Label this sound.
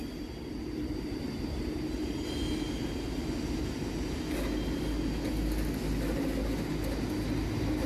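train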